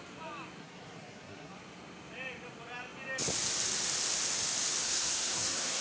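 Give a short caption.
Thick slurry gushing from a submersible slurry pump's discharge hose into a pit.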